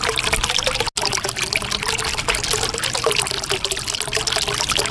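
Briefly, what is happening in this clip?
Running water trickling and pouring in a continuous, steady splashing flow.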